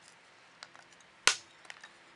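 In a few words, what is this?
tomahawk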